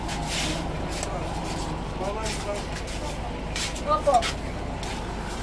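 A bus engine idling close by: a steady low rumble that holds even throughout, with brief voices over it.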